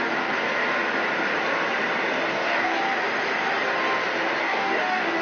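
Children's ride-on miniature train running around its track: a steady rolling noise of wheels on rail with no distinct clickety-clack rhythm, echoing in a large hall.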